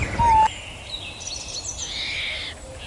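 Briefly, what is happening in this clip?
A baby macaque squealing.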